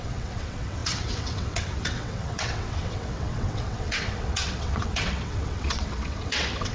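Thin Christmas wafers (opłatek) being snapped and broken, a dozen or so sharp, irregular light clicks and cracks over a low steady hum.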